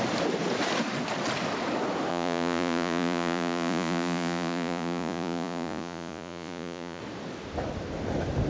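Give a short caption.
Rough, storm-driven sea, whipped up by an approaching typhoon: waves surging and breaking continuously, swelling and easing.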